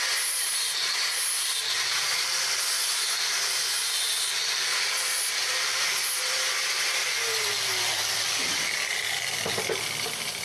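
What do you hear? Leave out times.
Electric angle grinder grinding into steel, a loud steady whirring grind.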